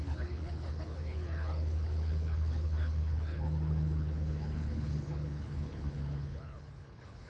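Wind buffeting the microphone, a low rumble that swells midway and eases near the end, with faint distant shouting voices over it.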